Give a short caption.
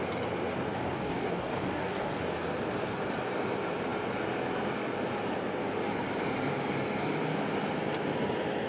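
Large farm tractors working a field under load, pulling tillage implements through the soil: a steady, loud mix of diesel engine running and implement noise.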